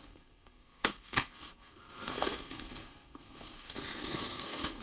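Cardboard shipping box being opened: two sharp knocks about a second in, then scraping and tearing of cardboard and packing tape.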